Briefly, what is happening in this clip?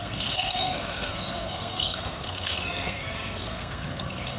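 Small birds chirping in short, repeated calls, with scattered sharp clicks and taps, a few of them louder than the birds.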